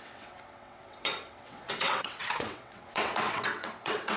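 Pieces of plexiglass being handled and set down on a table saw's metal top: four clusters of hard clacks and short scrapes, plastic on metal and plastic on plastic.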